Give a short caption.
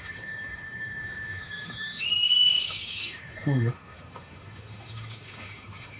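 Forest insects buzzing in a steady high drone.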